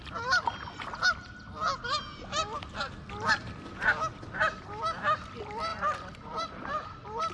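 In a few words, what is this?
goose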